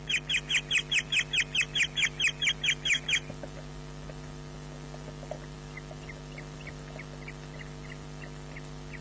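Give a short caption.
Osprey fish-calling, the female's begging call to her mate for food.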